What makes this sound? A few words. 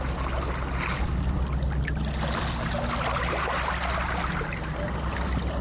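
water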